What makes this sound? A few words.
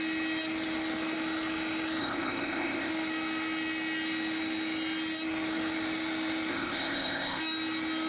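router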